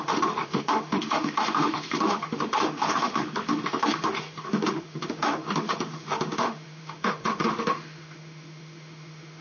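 Rapid, irregular clicking and rattling of small objects being handled, which stops about seven and a half seconds in and leaves a faint steady hum.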